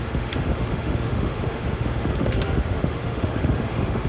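Fork and spoon clinking lightly against a plate a few times while food is cut and scooped, over a steady low background noise.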